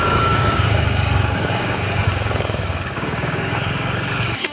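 Scooter engine running with wind and road noise while riding, slowly getting quieter toward the end as the scooter eases off.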